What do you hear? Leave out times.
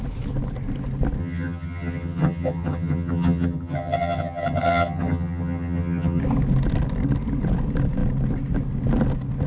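A cyclocross bike ridden fast over rough grass, heard from an onboard camera: a steady low rumble of tyre and frame vibration mixed with wind buffeting the microphone.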